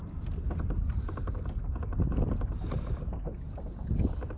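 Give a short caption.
Small boat moving across a lake, with water churning and lapping around the hull and stern and occasional clicks and knocks of gear in the boat.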